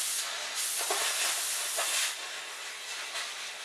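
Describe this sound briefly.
Hand-held metal-cutting torch hissing steadily as it cuts through the steel of a forwarder's front blade, pausing briefly a few times.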